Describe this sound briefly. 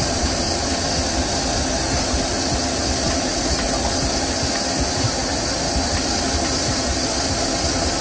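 Doosan CNC lathe running.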